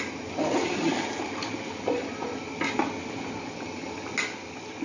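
Water sloshing and bubbling in a hot pot of chicken korma as it is stirred with a steel ladle, which knocks against the metal pot about four times.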